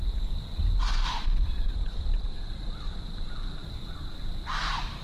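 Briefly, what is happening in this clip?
White-tailed doe blowing: short, breathy alarm snorts, three of them, the last two close together. The deer is alarmed after winding the hunter from directly downwind. A low rumble runs underneath.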